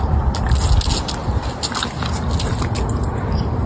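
A small dog moving about, its collar tag jingling in light, scattered clicks over a low rumble on the microphone.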